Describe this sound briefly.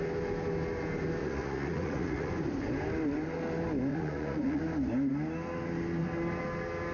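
1987 Kawasaki X2 jet ski's two-stroke engine running under way.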